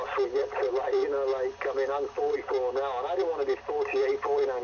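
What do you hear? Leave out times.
Speech only: a man talking on and on with short pauses, his voice thin and narrow in range as over a phone or internet call line.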